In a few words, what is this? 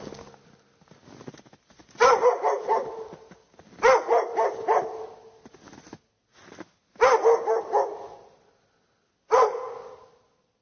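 dog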